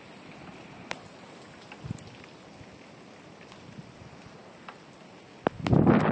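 Steady hiss of a rain shower with a few sharp ticks. Near the end, loud wind buffeting on the microphone as the phone swings around.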